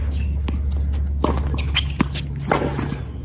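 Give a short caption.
Tennis racket striking the ball on forehand groundstrokes.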